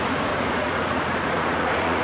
L'Aquila, cantoni - 2017-05-29 07-4 Cantoni